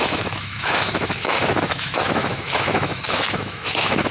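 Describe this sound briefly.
Footsteps walking over dry grass and soil at a steady pace, with a steady low hum underneath.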